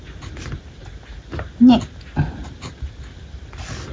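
Fountain pen nib scratching softly on planner paper in short strokes as words are written out by hand.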